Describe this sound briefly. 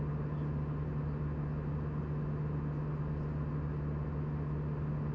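Steady in-flight cabin drone of an Airbus A320, heard from a window seat: a constant low engine hum under a wash of airflow noise, with no change in pitch or level.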